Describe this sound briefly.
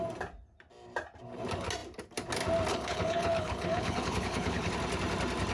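Janome sewing machine stitching through folded cotton fabric along a casing edge.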